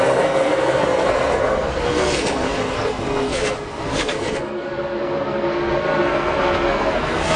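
A pack of NASCAR Craftsman Truck Series V8 race trucks running at full throttle on a restart. The engines overlap, and several trucks pass close by in quick succession between about one and a half and four seconds in.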